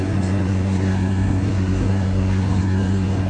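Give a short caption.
Diesel engine of a trailer refrigeration unit running steadily with a deep, even hum.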